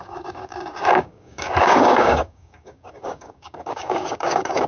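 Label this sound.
scratching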